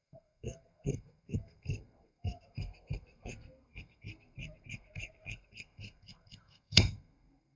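Large steel tailor's shears cutting through suiting fabric on a cloth-covered table: a run of regular snips, about two or three a second, growing softer as the cut goes on, then a single sharp knock near the end.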